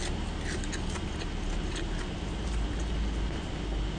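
Close-miked chewing of crisp seasoned roasted laver (gim) with rice: soft, irregular crackles and clicks over a steady low hum.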